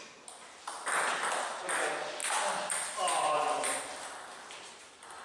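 Table tennis ball striking bats and the table: a series of sharp, irregular ticks, each with a short ring. A voice is heard briefly in the middle.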